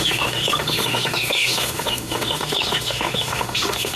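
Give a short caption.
A flock of young chickens peeping and cheeping nonstop while they peck feed from a plastic dish, with a steady patter of sharp pecking clicks.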